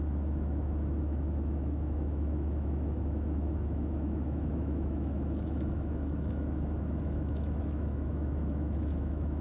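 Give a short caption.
Steady cabin drone of a Boeing 737-800 in flight, the engines and rushing air heard from a passenger seat as a loud, even low hum with a hiss over it.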